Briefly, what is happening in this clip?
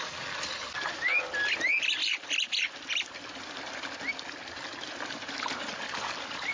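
Tap water pouring steadily into a metal basin while a crested myna bathes in it, splashing.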